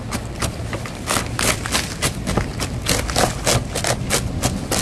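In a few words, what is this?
root hook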